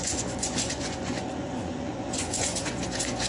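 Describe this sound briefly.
Metal vegetable corer scraping out the inside of a zucchini.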